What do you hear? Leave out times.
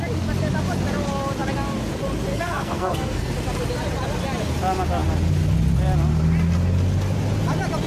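Steady low rumble of street traffic and vehicle engines, with indistinct voices talking underneath.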